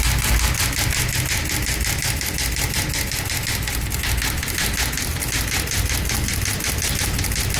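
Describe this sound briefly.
Manual typewriter being typed in a fast, steady run of keystrokes, the typebars striking in quick succession to build up an image out of typed characters.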